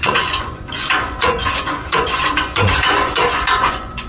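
Hand socket ratchet clicking in short strokes, two or three irregular clicks a second, as it turns a rusted exhaust flange bolt with a bolt-extractor socket.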